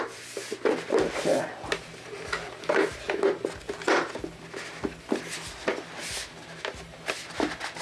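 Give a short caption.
Hard plastic Legacy Red Ranger helmet being pulled on and adjusted by hand: irregular knocks, clicks and scrapes of the plastic shell against hands and head.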